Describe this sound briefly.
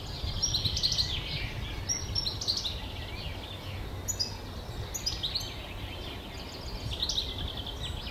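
Several songbirds singing at once: short chirps, whistles and trills overlapping throughout, over a steady low rumble.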